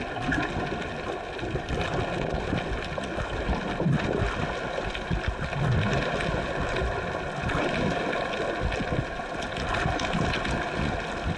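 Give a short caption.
Underwater sound picked up by a snorkeler's camera: moving water with a steady hum of several tones and faint scattered clicks.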